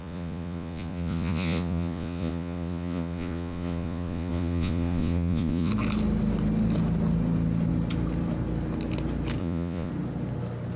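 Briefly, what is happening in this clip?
Raw lettuce leaves being bitten and chewed close to the microphone: irregular crisp crunches and wet chewing.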